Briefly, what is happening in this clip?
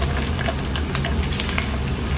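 Sliced onions frying in hot oil in a nonstick wok: a steady sizzle with scattered crackles and pops, over a steady low hum.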